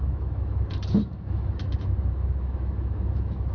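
Fishing boat's engine running with a steady low rumble, with a short loud burst about half a second in and a few sharp clicks a moment later.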